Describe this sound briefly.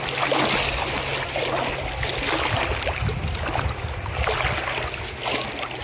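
Small waves lapping and splashing in shallow lake water.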